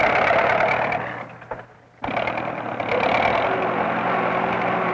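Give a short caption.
Forklift engine running as the truck moves loaded pallets.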